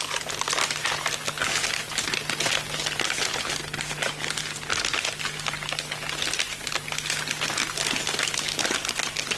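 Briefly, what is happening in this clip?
A sheet of paper crinkling and rustling in the hands as it is folded and creased into an origami shape, with many irregular crackles. A steady low hum runs underneath.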